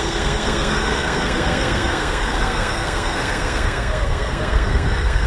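Kubota M6040SU tractor's diesel engine running steadily under load as it drives itself and a trailer through deep mud.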